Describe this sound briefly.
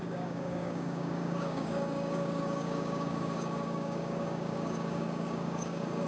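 Exmark Lazer Z zero-turn mower's engine running steadily while the mower is driven along, with a steady high tone over it.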